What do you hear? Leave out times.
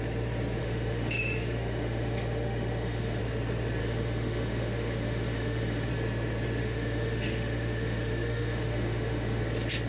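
Kubota U25 mini excavator's diesel engine idling steadily.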